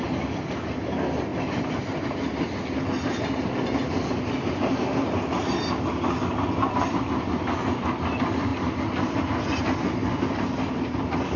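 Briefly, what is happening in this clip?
A train running steadily.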